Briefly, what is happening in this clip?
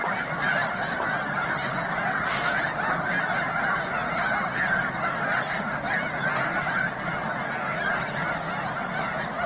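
Huge flock of snow geese honking, a dense, unbroken chorus of overlapping calls.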